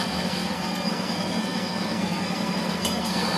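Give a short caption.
Metal lathe running while its cutting tool turns down a steel axle shaft.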